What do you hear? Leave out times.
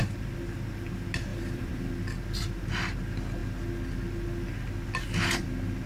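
Spoon stirring a mixture in a mixing bowl: a few light clicks and short scrapes, over a faint steady hum.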